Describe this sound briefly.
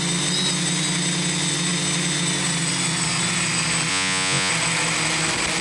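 Quadcopter's electric motors and propellers running in flight: a steady buzz whose pitch rises and falls with the throttle, over a thin, constant high whine. The sound dips briefly a few times as the throttle is cut back.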